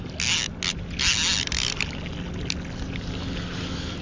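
Levelwind fishing reel being cranked to bring in a hooked fish, its gears running in a few short bursts in the first two seconds. Under it a steady low hum from a Mercury outboard motor idling in neutral.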